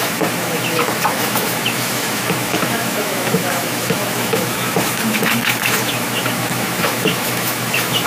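Two-week-old chicks peeping faintly, short high chirps scattered throughout and bunched together past the middle, with small clicks and rustles of pecking and scratching in wood shavings; one sharper tap about half a second in.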